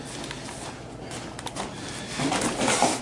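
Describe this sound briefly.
Two people sparring light-contact kung fu: irregular footsteps and scuffs on foam mats and occasional light strikes, with short vocal sounds from the fighters.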